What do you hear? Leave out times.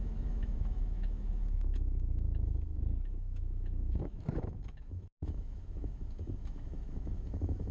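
Car driving at road speed, heard from inside the cabin: a steady low rumble of tyres and engine.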